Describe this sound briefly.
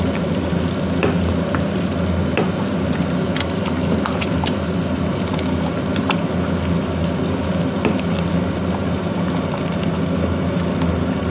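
Thick pumpkin soup in a stainless steel pot being stirred with a spoon, with scattered sharp clicks of the spoon against the pot and a simmering, liquid sound. Under it runs a steady low hum.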